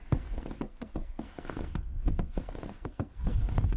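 Footsteps crunching in fresh snow: a string of short, irregular crunches and clicks, over a low rumble on the microphone that grows louder near the end.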